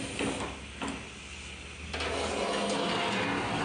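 Esmaltec Ágata gas stove being shut down: a faint click about a second in as the oven knob is turned off, then rubbing and scraping that grows louder over the last two seconds as the oven door is swung shut.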